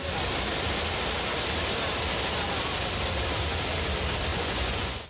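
Waterfall pouring over rocks, a steady full rush of water that cuts off suddenly about four and a half seconds in.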